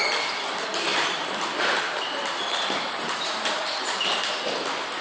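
Table tennis balls clicking off paddles and bouncing on the tables in quick, irregular rallies, with short ringing pings.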